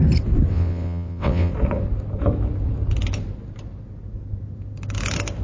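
Hand ratchet wrench clicking in a few short spells while loosening the bolts on a loader's hydraulic bucket cylinder.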